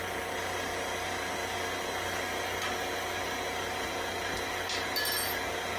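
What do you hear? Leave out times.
KitchenAid Ultra Power stand mixer running steadily, its flat beater mixing sticky bread dough in a steel bowl, with a constant motor whine.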